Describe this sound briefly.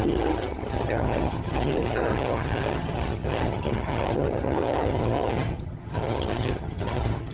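Plastic wrapping crinkling and a fabric carrying bag rustling, with irregular crackles, as a plastic-wrapped tripod is pulled out of its bag.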